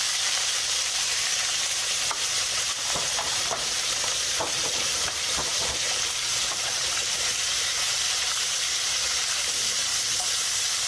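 Chopped vegetables sizzling steadily in hot oil in a non-stick frying pan, the sizzle starting the moment they are tipped in. A few light clicks from the plastic container and the stirring sound over it.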